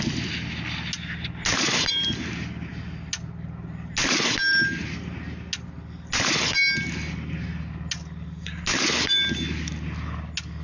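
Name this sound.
rifle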